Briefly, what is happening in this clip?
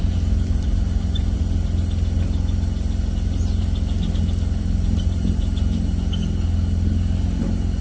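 A steady low engine hum, like a vehicle idling, running evenly throughout.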